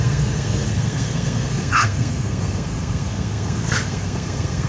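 Two short animal calls about two seconds apart, over a steady low hum.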